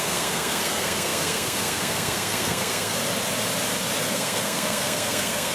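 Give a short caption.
Floodwater of the South Platte River rushing steadily over a submerged water break, churning into whitewater rapids.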